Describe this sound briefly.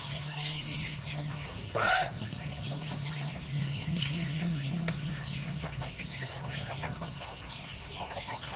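A flock of free-range native chickens clucking continuously as they crowd in to feed.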